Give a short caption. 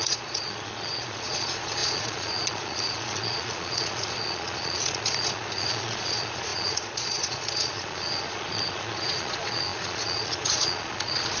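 Dried flower stems and paper being handled and pressed together: scattered soft rustles and crackles.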